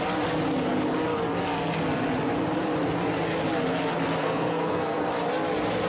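Several limited sprintcar engines racing together around a dirt oval, their pitches rising and falling against one another as the cars power through the turns and down the straights.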